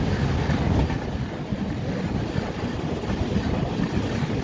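Passenger train rolling along the track, heard from aboard a coach: a steady rumble of wheels on rail.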